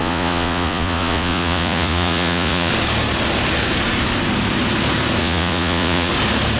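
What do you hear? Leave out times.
Several Sodi rental go-kart engines racing past, their pitches shifting up and down as the karts accelerate and brake through the corners.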